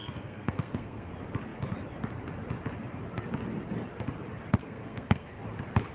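Basketball bouncing three times on an outdoor hard court near the end, the thuds about half a second apart. Fainter scattered clicks sit over a steady outdoor background hiss.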